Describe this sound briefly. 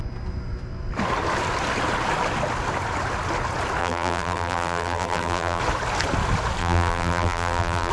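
Pond water churning and splashing at the surface, driven up by a 3/4 HP Kasco de-icer's propeller angled upward to agitate the surface.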